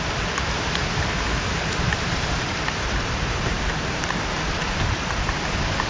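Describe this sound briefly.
Steady rain falling.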